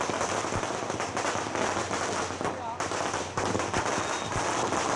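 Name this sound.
firecrackers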